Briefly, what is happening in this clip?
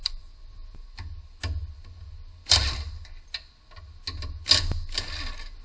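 Hand ratchet wrench clicking in quick runs as it works a bolt on a Ford Focus front lower control arm.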